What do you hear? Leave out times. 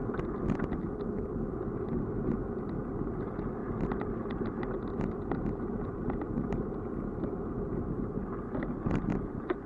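Steady wind and rolling noise from a bicycle moving along an asphalt path, with scattered light clicks and knocks.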